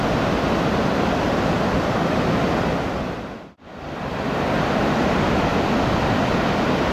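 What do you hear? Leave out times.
Large ocean waves breaking in a steady, noisy wash, with wind rumbling on the microphone.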